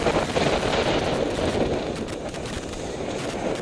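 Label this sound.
skiing descent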